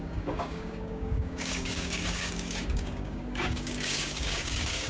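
Plastic packaging crinkling and rustling as a boxed 1/6-scale figure head is unwrapped. It comes in two spells, starting about one and a half seconds in, with a few light clicks.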